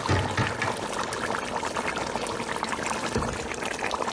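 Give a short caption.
Pot of potato porridge, potatoes in a thick tomato-and-pepper sauce, bubbling on the stove with the lid off: a steady crackling burble as it is stirred with a wooden spatula.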